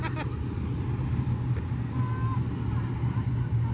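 Winged sprint car engines droning steadily as a pack of cars circles the dirt oval together.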